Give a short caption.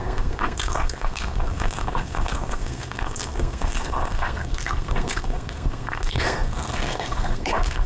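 Close-miked ASMR eating: two people chewing and biting mouthfuls of rice and curry eaten by hand, with many irregular sharp clicks.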